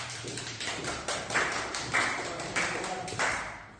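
Applause: a dense patter of hand claps that cuts off abruptly near the end.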